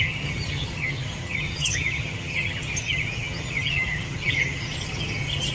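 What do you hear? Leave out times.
Forest birdsong: many small birds chirping and calling in quick, short notes.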